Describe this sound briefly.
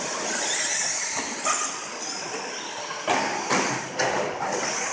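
Radio-controlled stadium trucks racing on an indoor dirt track: a continuous high-pitched hiss of motors and tyres.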